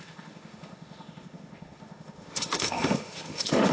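A hooked snakehead thrashing at the side of a wooden boat while being fought on a rod: a cluster of sharp rattling clicks about two and a half seconds in, then a louder splashing clatter about three and a half seconds in.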